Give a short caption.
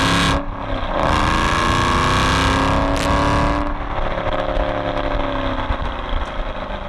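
Exhaust of a 2009 Aston Martin V8 Vantage's 4.7-litre V8, recorded right at the tailpipe.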